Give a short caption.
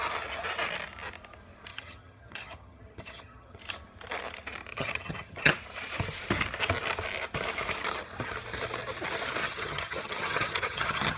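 Twisted latex modelling balloons squeaking and rubbing as they are handled and drawn on with a marker: irregular squeaks and rustles.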